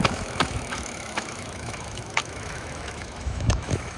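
V20 electric bike being ridden off: low rumble of the ride fading in the first second, then a quieter steady noise with scattered clicks and rattles, and a louder double knock near the end.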